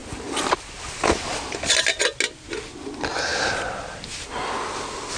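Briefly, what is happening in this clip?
Camping gear being handled and rummaged through.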